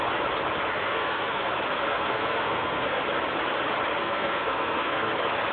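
Steady background hiss of room noise, with a brief faint tone right at the start.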